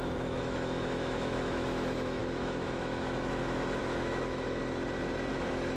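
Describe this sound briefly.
Linhai 500 ATV's single-cylinder engine running steadily as it is ridden.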